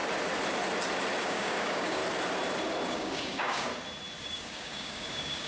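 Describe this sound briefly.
Double roll crusher running, its two counter-rotating rolls crushing gravel poured in between them to grit under a millimetre: a loud, steady grinding rattle.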